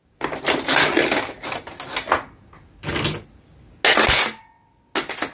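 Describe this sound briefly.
Stainless steel cutlery clattering and clinking as handfuls of spoons, forks and knives are lifted from dishwasher cutlery baskets and dropped into a plastic drawer organiser tray. It comes in irregular bursts with short pauses between them.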